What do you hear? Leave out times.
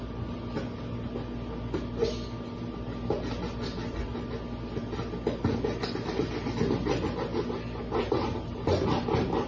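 Cardboard box being cut and worked by hand.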